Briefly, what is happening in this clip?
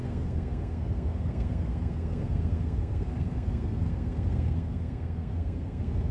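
Car driving at a steady speed: a continuous low rumble of engine and tyres on the road, with a faint steady hum.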